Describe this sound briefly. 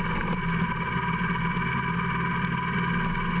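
Vehicle engine and road noise heard on board at a steady cruise.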